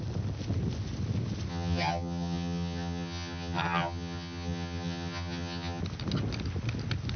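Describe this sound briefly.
A group of horses moving off across dry ground, their hoofbeats under a steady low rumble of wind on the microphone.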